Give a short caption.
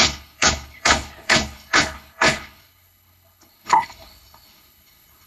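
Hammer blows on fresh wooden boards.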